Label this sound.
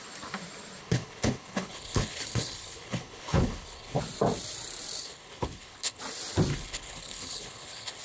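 knocks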